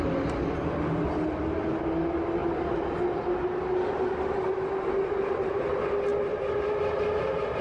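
Russian-built series 81 Warsaw Metro train (81-572/81-573 cars) running in the tunnel, heard from inside the carriage. A loud steady rumble lies under a whine that climbs steadily in pitch as the train gathers speed.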